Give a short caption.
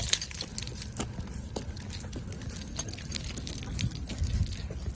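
Keys jangling as they swing with each step of a person walking in boots on asphalt, with light footstep clicks.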